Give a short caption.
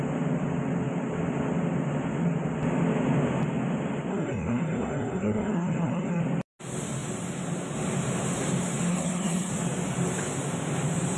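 Steady rushing noise with a low hum from a paint spray booth's ventilation running.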